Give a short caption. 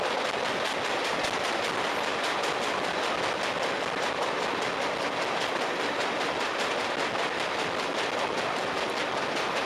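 Railway carriage running along the track, a wheel with a flat spot knocking on the rail in a fast, even beat over the steady rumble of the wheels.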